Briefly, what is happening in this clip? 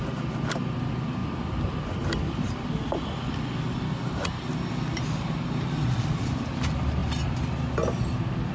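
An engine idling steadily in the background, with a few light clicks and taps as a pencil and a metal speed square are set against a wooden board.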